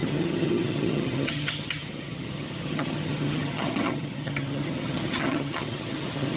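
Steady hum of an indoor shooting range's ventilation, broken by about eight short sharp clicks in small clusters of two or three.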